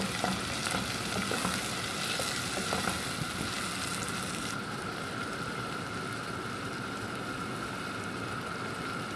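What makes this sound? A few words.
frying onions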